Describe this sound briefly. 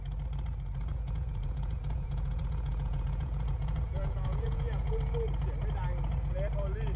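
2021 Harley-Davidson Low Rider S V-twin (Milwaukee-Eight 114) breathing through an S&S Race Only exhaust in Stage I trim, idling and being blipped on the throttle.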